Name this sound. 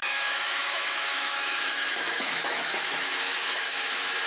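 robot vacuum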